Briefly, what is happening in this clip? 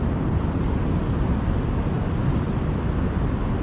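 Ocean surf breaking in stormy weather: a steady rush of wash with wind rumbling on the microphone, swelling a little now and then.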